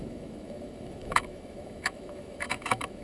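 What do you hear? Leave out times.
Sharp clicks and taps of small birds pecking and shuffling in seed on a wooden feeder, close to the microphone.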